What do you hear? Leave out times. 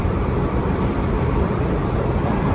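Interior of a C751B MRT train running between stations: a steady rumble of wheels on rail, with a faint whine that drifts slowly in pitch.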